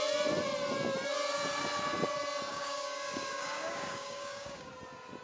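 Small quadcopter drone flying overhead, its propellers giving a steady whine whose pitch wavers as the motors adjust in gusty wind. Wind buffets the microphone, and the whine fades near the end.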